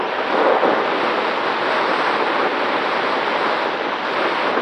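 Air rushing over a Cularis model glider's onboard camera microphone in flight: a steady rushing hiss, slightly louder about half a second in.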